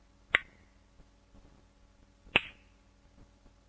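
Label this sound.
finger snap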